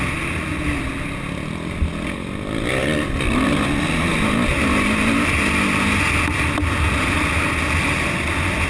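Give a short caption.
Radio-controlled camera helicopter in flight, its motor and rotor noise picked up on board together with wind rush; the noise swells and eases as it banks and manoeuvres.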